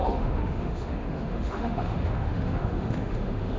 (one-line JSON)
{"title": "Aarau, Kronengasse, Evening, Schweiz - Kronengasse", "date": "2016-06-28 19:50:00", "description": "After Kirchplatz back in the streets the walk continues through the Kronengasse, where again some people in restaurants chat", "latitude": "47.39", "longitude": "8.04", "altitude": "386", "timezone": "Europe/Zurich"}